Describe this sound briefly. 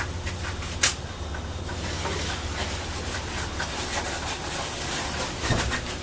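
Workshop handling noises.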